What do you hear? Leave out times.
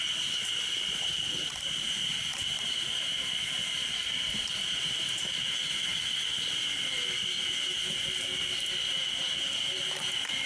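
Insects droning steadily at a high pitch, with a few sharp clicks scattered through.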